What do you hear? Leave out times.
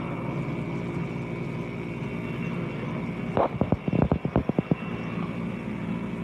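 PZL W-3 Sokol helicopter in flight, its twin turboshaft engines and rotor making a steady sound with a high whine.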